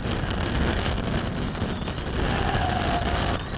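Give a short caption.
Onboard sound of a racing RC car, heard from a camera mounted on it: motor and drivetrain whine rising in pitch each time it accelerates, over a steady rattle and hiss of tyres and chassis on the floor. Sharp knocks come throughout.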